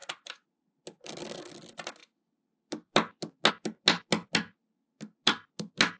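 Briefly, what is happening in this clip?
Small magnetic balls clicking and snapping together as strips of them are laid down and stacked, in quick runs of sharp clicks broken by short pauses.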